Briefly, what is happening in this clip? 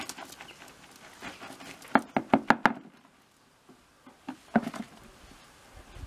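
Irregular knocks and taps from hand work with a clay, straw and dung plaster mix.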